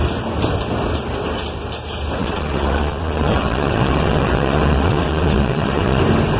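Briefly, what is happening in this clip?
A city bus driving, heard from inside: the engine running under a steady hiss of tyres on a wet road.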